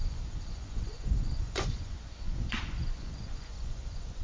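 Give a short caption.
Compound bow shot.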